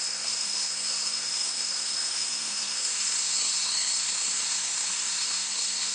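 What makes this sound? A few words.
domino joiner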